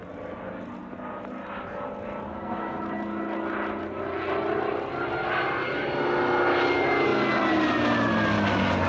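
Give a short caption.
Hawker Fury ISS's Bristol Centaurus 18-cylinder sleeve-valve radial engine and propeller during a display flypast.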